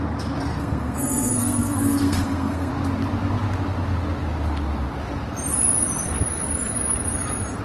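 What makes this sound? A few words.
road traffic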